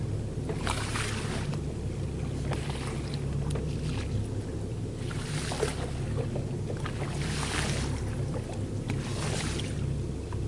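Boat engine running with a steady low hum, with brief rushing noises every couple of seconds.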